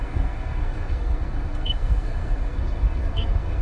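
Steady low rumble inside a car cabin, with two short high beeps from the infotainment touchscreen, about two seconds in and again near the end.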